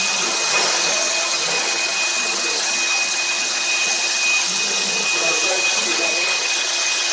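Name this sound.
machine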